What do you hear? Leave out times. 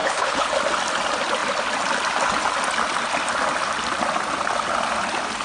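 Shallow rocky creek running: a steady rush of water over stones.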